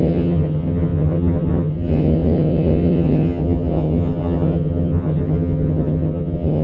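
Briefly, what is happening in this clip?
Wind rushing over the camera's microphone during a paraglider flight: a loud, steady, deep buffeting.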